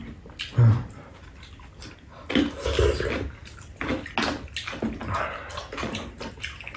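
Two people eating kalguksu noodle soup and porridge: wet slurping and sipping from spoons, with spoons scraping in the bowls and chewing, in irregular bursts.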